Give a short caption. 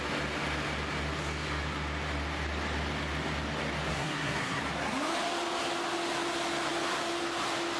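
Diesel multiple unit idling at the platform.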